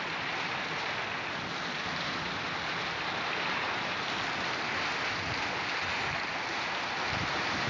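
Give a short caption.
Heavy rain falling, a steady hiss.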